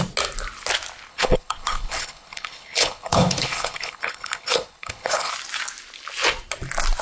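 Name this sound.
slime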